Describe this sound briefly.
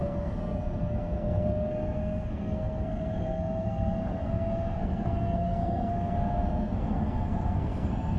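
Keihan 7200 series electric train running: its motor whine climbs slowly and steadily in pitch as the train gathers speed, over a steady rumble of wheels on rail.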